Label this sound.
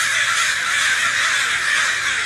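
bird flock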